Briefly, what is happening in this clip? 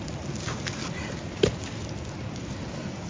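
Wood fire crackling steadily.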